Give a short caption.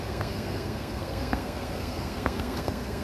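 Steady low rumbling outdoor noise with a few faint ticks.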